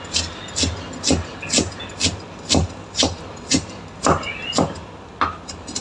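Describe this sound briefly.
Cleaver chopping ginger on a wooden cutting board.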